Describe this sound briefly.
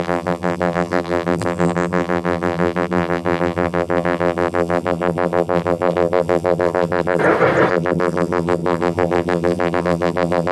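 Steam locomotive exhaust beats, a fast, even chuffing that grows steadily louder as the train approaches under steam.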